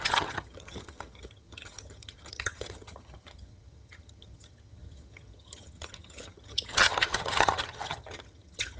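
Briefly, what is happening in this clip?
Close-miked mouth sounds of eating chicken shawarma and french fries.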